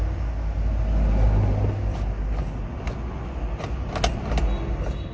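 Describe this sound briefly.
Scattered metallic clicks and taps of a nut driver against the dashboard bolts and trim, over a low rumble.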